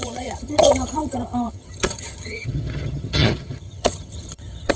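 Cleaver chopping raw meat on a wooden chopping block: four sharp, separate strikes a second or so apart.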